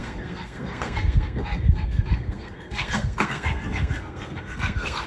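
Pugs panting in short, irregular breaths, with a few soft thumps about one and a half seconds in.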